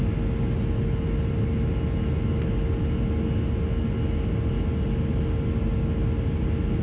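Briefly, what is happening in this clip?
Boeing 737-300's CFM56-3 turbofan engines running at climb power, heard inside the cabin over the wing. A steady loud drone of engine noise and airflow rush, with a constant humming tone on top.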